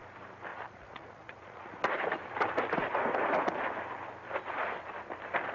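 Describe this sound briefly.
Hiss and steady low hum of an old film soundtrack.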